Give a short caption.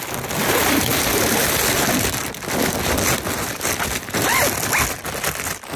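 Tent door zippers being worked and the tent's fabric rustling as it is handled, in irregular bursts.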